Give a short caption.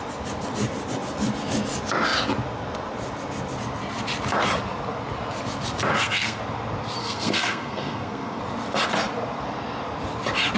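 A ceramic knife cutting a lime on a wooden chopping board.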